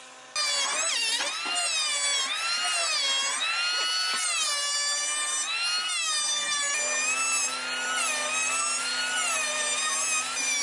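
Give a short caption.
Handheld power tool working wood: a steady hissing run.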